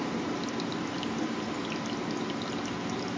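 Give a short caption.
Steady trickling and rushing of water circulating through a reef aquarium, with a low pump hum and small scattered drip and bubble ticks.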